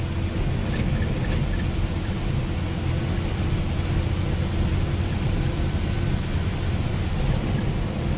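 Bus engine running steadily with road rumble, heard from inside the driver's cab while the bus is under way.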